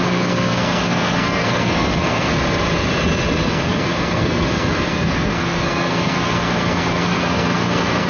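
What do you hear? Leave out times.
Winch motor hauling a Toyota Land Cruiser 200 slowly out of a river.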